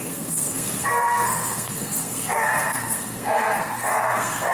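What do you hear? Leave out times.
Dog barking over and over.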